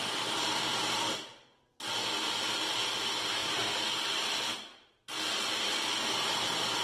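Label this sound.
winch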